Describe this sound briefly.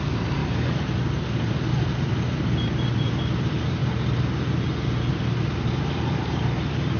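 Steady low rumble of fire apparatus engines running at the scene.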